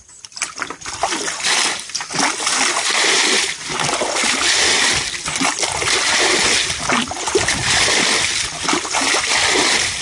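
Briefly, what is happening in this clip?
A plastic bucket bailing water from a shallow muddy ditch.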